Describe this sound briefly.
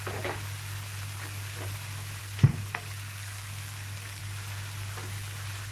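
Chopped long beans sizzling in a non-stick pan with coconut oil and a splash of water, with a spatula stirring and scraping through them.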